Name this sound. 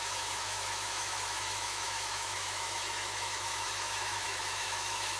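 kitchen noise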